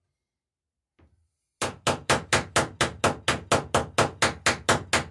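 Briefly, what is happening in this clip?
Small hammer peening copper rivets over roves on the wooden planking of a lapstrake dory.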